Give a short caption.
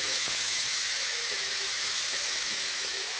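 Diced vegetables sizzling as they are stir-fried in a black iron wok over a wood fire, a steady hiss with a metal ladle ticking against the pan now and then.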